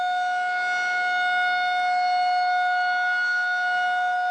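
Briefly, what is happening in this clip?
Federal Signal 2001-SRN rotating electromechanical tornado siren sounding a loud, steady single tone that swells and fades slightly as the horn turns.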